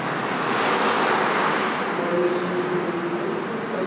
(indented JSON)
{
  "title": "sechshauser straße, fünfhaus, vienna - yard",
  "date": "2014-03-01 19:36:00",
  "latitude": "48.19",
  "longitude": "16.33",
  "timezone": "Europe/Vienna"
}